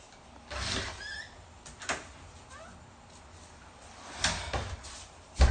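A few sharp knocks and thumps indoors, the loudest near the end, with a brief high squeak about a second in, over a low steady hum.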